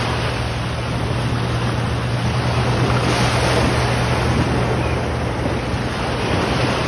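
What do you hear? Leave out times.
Small waves breaking and washing up over shallow sand.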